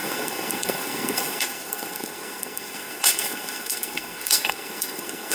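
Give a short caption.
Small fire of dry twigs burning and crackling, with sharp pops at irregular intervals.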